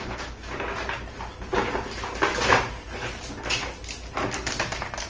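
Irregular rustling, crinkling and light knocks as packaged items are rummaged through and picked up by hand.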